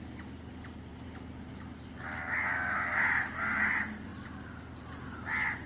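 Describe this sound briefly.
Indian palm squirrel calling.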